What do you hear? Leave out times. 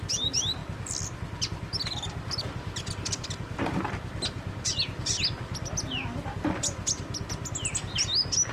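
A small songbird giving rapid, high-pitched chirps and short downward-sweeping twitters, in quick clusters with brief gaps.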